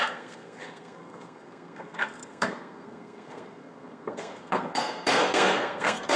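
A few light metallic clicks, then near the end a quick run of hammer blows on sheet metal, about three a second, each with a bright metallic ring.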